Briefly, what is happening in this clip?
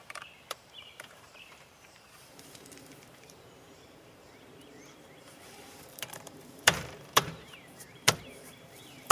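Plastic door trim panel of a BMW E46 being pressed and struck onto the door so its clips snap home: light clicks and knocks as it is handled.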